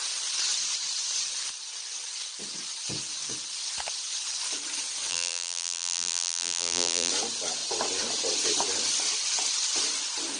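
Raw chicken pieces and garlic sizzling in hot margarine and oil in a wok, stir-fried with a wooden spatula that scrapes and knocks against the wok. The hiss is steady, and the scraping gets busier in the second half.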